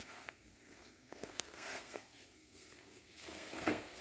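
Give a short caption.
Woven plastic floor mat rustling and scraping as it is handled and rolled over a concrete floor, with a few sharp clicks.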